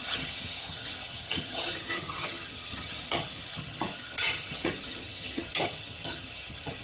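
Marinated chicken pieces sizzling steadily as they fry in oil in a pressure cooker, while a slotted steel spoon stirs them, with irregular clinks and scrapes of the spoon against the pot, the loudest about four and five and a half seconds in.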